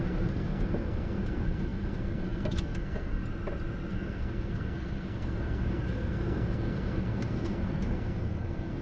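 GMC Denali pickup truck on the move: a steady drone of engine and tyre noise with a faint constant whine above it.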